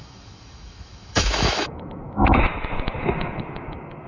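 Two .410 magnum shotgun shots about a second apart, the second trailing off in a long echo.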